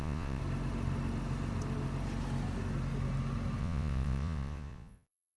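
An engine idling steadily, a low even hum, which cuts off suddenly near the end.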